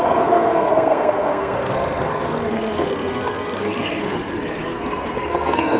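Wind buffeting the microphone of a moving e-bike, with a thin, very high-pitched squeal held for about four seconds that wavers and cuts off near the end.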